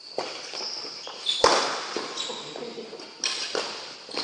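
Badminton rally in a large hall: sharp racket strikes on the shuttlecock a second or two apart, the loudest about one and a half seconds in, with short high shoe squeaks on the court floor.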